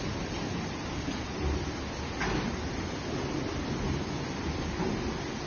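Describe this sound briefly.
Floodwater rushing and splashing around the wheels of freight wagons rolling through it: a steady low rumbling wash, with a few brief knocks.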